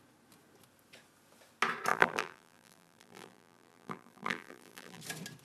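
Handling clatter: a loud knock and rattle about one and a half seconds in, then a shorter run of knocks and scrapes near the end as the small acrylic-framed 3D printer is tipped over onto its side.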